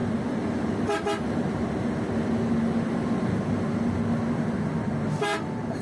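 Hyundai bus's diesel engine droning steadily inside the cab at highway speed, with the horn sounding two quick toots about half a second in and another blast near the end, warning a truck ahead while overtaking.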